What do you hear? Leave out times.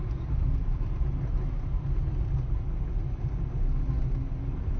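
Steady low rumble of a moving vehicle, loud and unbroken.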